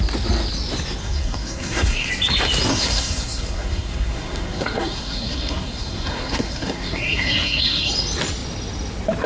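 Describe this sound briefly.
Forest songbirds singing repeated short phrases of quick stepped notes, with scattered faint clicks and snaps.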